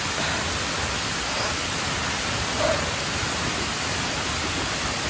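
A steady, even hiss with no distinct events, like rain, wind or running water.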